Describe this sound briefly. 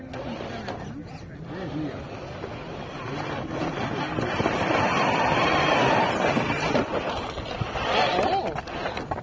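Electric drive of a 1/10-scale Traxxas RC rock crawler running as it climbs over a rock, swelling in two spurts of throttle.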